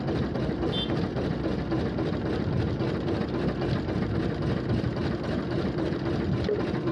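Sugarcane crusher running steadily, its small engine driving the belt and geared rollers with a constant mechanical drone. One sharp clink comes about two-thirds of the way through.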